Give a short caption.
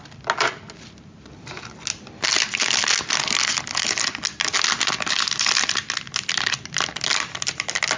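Thin plastic wrappers crinkling and tearing as small toy bags are opened by hand, in two long bouts with a quieter stretch of small clicks and handling noises between.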